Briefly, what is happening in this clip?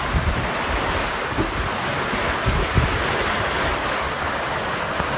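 Steady rush of wind and sea water around a sailing catamaran, with brief gusts buffeting the microphone several times.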